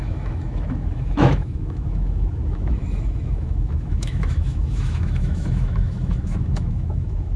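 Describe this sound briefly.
Cabin noise of an almost 20-year-old Honda car driving through snow.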